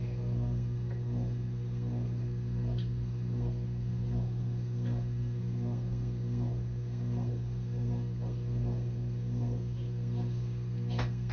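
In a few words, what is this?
hum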